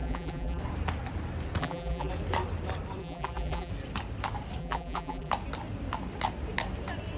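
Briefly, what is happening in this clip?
A cavalry horse's shod hooves clopping on stone paving and cobbles as it steps and turns on the spot.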